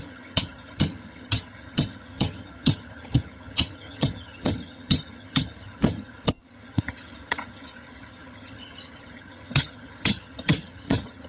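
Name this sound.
machete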